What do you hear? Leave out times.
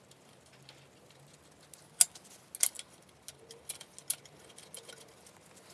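Hand tools and metal engine parts being handled.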